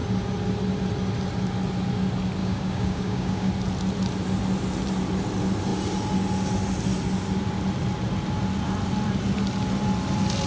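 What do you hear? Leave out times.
Melbourne suburban electric trains at a station: a steady electric hum from a standing train.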